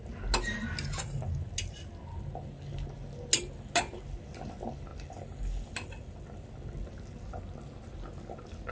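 Metal spoon stirring in a stainless steel pot of broth, clinking against the pot now and then; the sharpest clinks come about three and a half seconds in.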